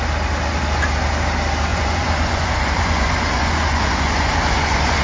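Diesel engine of a large tipper dump truck running with a steady low drone as the truck moves slowly.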